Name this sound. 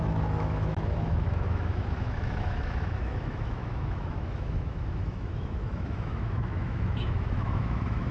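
traffic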